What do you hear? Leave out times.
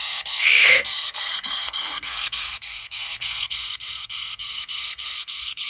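P-SB7T Spirit Box sweeping through radio stations.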